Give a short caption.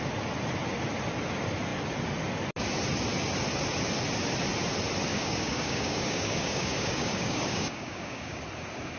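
The Penna River in flood, its heavy flow rushing past in a loud, steady wash of water noise.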